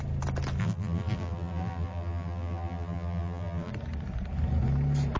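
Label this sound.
ping pong ball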